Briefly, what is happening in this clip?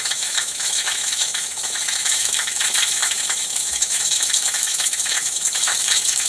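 A thin waterfall pouring down a stone wall and splashing onto the rocks and a person standing under it: a steady rush of splashing water.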